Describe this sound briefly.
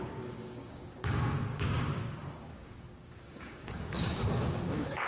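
A basketball bouncing on a hardwood gym floor.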